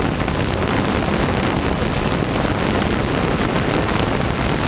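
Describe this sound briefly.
DJI Phantom 2 quadcopter's electric motors and propellers humming steadily in flight, heard from the GoPro on board, with wind rushing over the microphone.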